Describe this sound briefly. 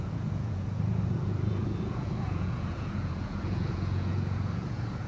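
Busy city road traffic of cars, buses and motorcycles.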